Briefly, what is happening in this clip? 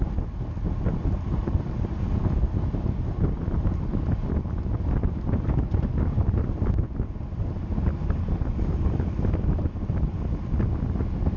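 Steady, loud wind noise buffeting a camera microphone, from riding a road bike at speed.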